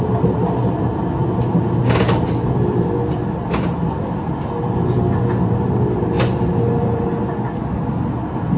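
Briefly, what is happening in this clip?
Simulated electric-train running sound from a train driving simulator: a steady low rumble and hum while the train runs at about 40–45 km/h, with a few sharp clicks.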